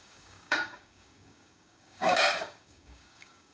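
A frying pan and a ceramic plate knocking together as a Spanish omelette is flipped out of the pan onto the plate: a short clink just under a second in, then a louder clatter about two and a half seconds in.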